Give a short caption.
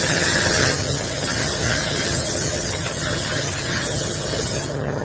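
SATA RP spray gun spraying clear coat at about 2 bar: a steady high hiss of air and atomised paint.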